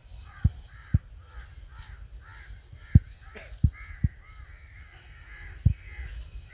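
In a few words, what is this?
crow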